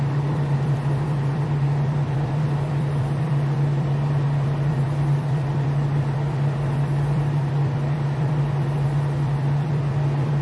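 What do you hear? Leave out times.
Steady low hum from the small electric motor of a rotating display turntable, over a light hiss. It stays even throughout.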